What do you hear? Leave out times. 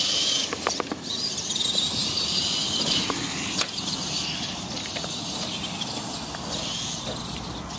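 Radio-controlled Tamiya Clod Buster monster trucks driving over grass, their electric motors whining up and down in pitch.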